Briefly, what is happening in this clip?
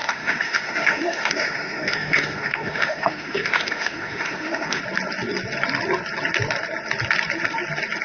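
Underwater ambience heard through a GoPro camera's waterproof housing: a dense, irregular crackle of sharp clicks.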